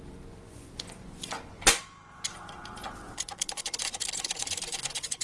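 A single sharp bang about two seconds in as the press-fitted shaft of a Toyota TRD supercharger nose cone breaks loose under a 20-ton bottle-jack shop press. It is followed by a run of rapid light metallic clicks as the pressing goes on more easily.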